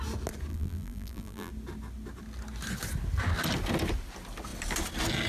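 Books and loose pages being handled and tossed onto a pile: a sharp knock about half a second in, another near the middle, with scattered rustling of paper.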